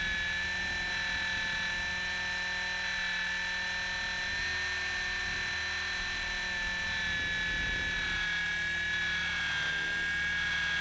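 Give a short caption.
Electric KDS 450Q radio-controlled helicopter in flight, heard from its onboard camera: a steady high motor and gear whine.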